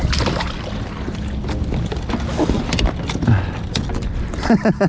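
Fishing tackle being handled while a hooked horse mackerel is brought in: scattered light clicks and knocks of the reel and landing net over a steady low rumble of wind and water. A short burst of voice comes near the end.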